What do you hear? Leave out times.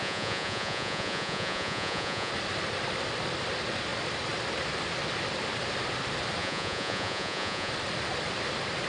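Small waterfall pouring down a rocky drop into a fast stream: a steady, unbroken rush of falling and churning water.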